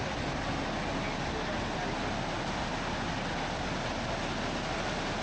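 Steady rushing of water from the upper reach of a small waterfall.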